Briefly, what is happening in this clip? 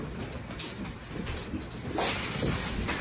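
Low household handling noise while people move among wrapped gifts: faint scattered rustles and knocks.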